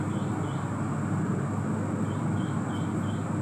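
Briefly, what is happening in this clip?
Steady low hiss and hum of room and microphone noise, with a steady faint high whine.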